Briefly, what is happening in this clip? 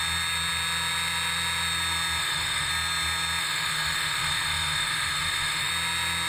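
Knocks and handling sounds with short silences.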